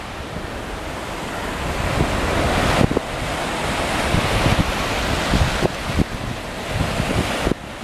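Small surf waves washing up and foaming over a sandy beach in a steady rush that swells and ebbs. Wind buffets the microphone in low thumps.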